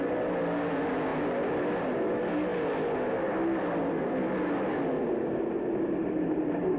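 Several dirt-track race cars' engines running hard around the oval, their pitch rising and falling as they accelerate and lift through the turns.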